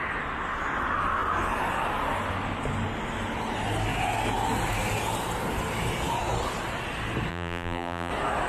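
Road traffic on a city street: cars driving past with engine and tyre noise that swells and fades a few times over a steady low rumble.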